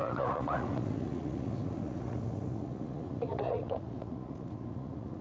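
Steady low drone of aircraft engines running, with short bursts of a voice over it at the start and again about three and a half seconds in.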